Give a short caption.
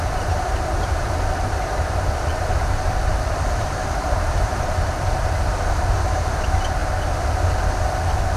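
Thor Vegas motorhome cruising at highway speed: a steady, unbroken low rumble of road, engine and wind noise.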